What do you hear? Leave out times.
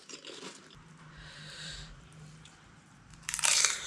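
Close-up eating sounds.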